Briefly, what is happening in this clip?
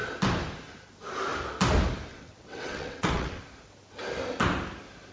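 A person doing jump squats.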